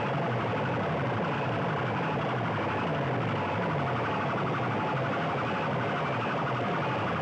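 Stacked horn loudspeakers of DJ sound rigs blasting at full volume, heavily distorted, playing a siren-like effect of low tones that fall over and over.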